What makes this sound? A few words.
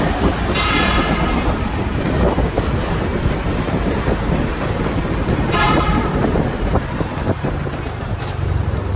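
truck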